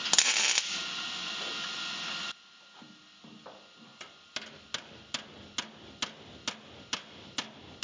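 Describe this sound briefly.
MIG welder tack-welding a sheet-steel patch panel into a vehicle floor.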